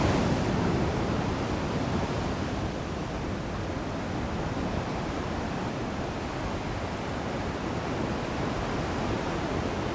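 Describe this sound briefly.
Ocean surf breaking on a rocky lava shoreline.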